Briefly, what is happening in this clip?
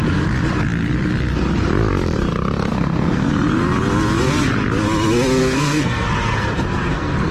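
Motocross dirt bike engine revving hard.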